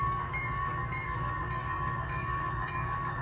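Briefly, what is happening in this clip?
Model diesel locomotive running along the layout track pulling freight cars.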